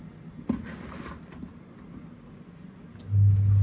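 A knock and the scrape of a plastic dustpan scooping soil and debris. About three seconds in, a loud, steady low hum starts abruptly and keeps going.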